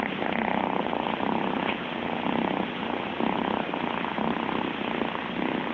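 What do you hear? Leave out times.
Kittens purring faintly, close to the microphone.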